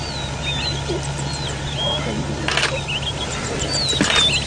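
Small birds chirping and whistling in the background over a low steady hum, with two short sharp knocks, one a little before three seconds in and one near the end.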